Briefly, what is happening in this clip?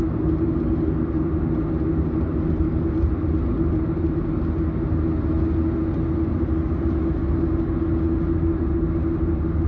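Steady road, tyre and engine noise heard inside a car cruising on a highway at about 100 km/h, with a constant low hum under the rumble.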